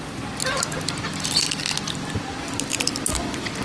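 Raw prawns being peeled by hand over a steel bowl of water: scattered sharp clicks and crackles of shell breaking, a handful of them louder, with small splashes of fingers in the water and a low steady drone underneath.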